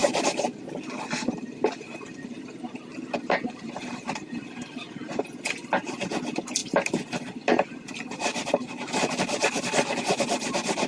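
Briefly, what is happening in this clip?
Wet clothes being scrubbed by hand, cloth rubbed against cloth in irregular strokes with scattered sharp clicks and knocks.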